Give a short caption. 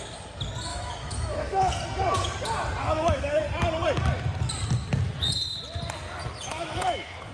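A basketball bouncing on a gym floor, with many overlapping voices of players and spectators echoing around a large gymnasium.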